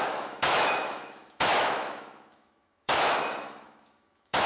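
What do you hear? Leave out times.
Seven 9mm shots from a Ruger Security 9 Compact pistol, fired at an uneven pace, each ringing out in the indoor range's reverberation.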